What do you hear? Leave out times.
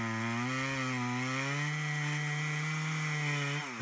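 Two-stroke chainsaw cutting into the trunk of a red oak, the engine pitch dipping under load and recovering over and over.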